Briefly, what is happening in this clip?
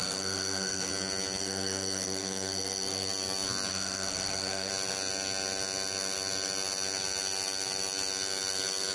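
Home-rebuilt coil tattoo machine fitted with a single needle, buzzing steadily as it lines small script lettering into skin.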